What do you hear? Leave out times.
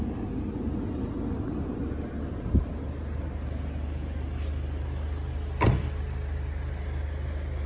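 A 2018 Alfa Romeo Giulia's 2.0-litre turbocharged four-cylinder idling steadily in park.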